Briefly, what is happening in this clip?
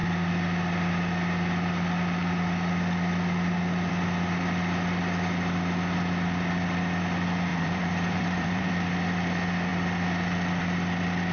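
Heavy diesel engines of a continuous microsurfacing paver and its nurse truck running steadily under load, a constant low drone with a strong steady hum that does not change in pitch or level.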